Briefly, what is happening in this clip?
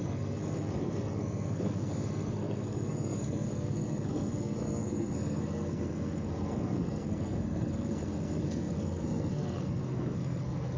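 Cabin noise of a diesel express train (Limited Express Hokuto) running along the line: a steady low drone from the diesel engines under the floor mixed with the rumble of wheels on rail.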